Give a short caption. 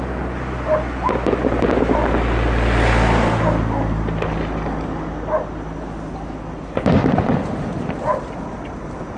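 Fireworks going off.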